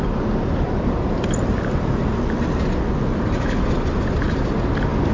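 Steady city traffic noise and wind rush heard while riding along a street, with a short high ring near the end.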